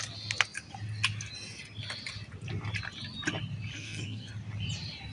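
People eating rice and curry with their hands: soft chewing and scattered small clicks as fingers mix food on plates, over a low steady hum.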